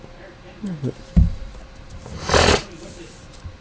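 Handling noise as a trading-card box is moved on a table: a single thump about one and a half seconds in, then a short hissing rustle about a second later.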